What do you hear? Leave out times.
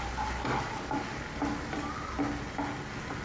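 Wooden spatula stirring and scraping a frying filling with tomato puree in a nonstick frying pan, over a steady sizzle.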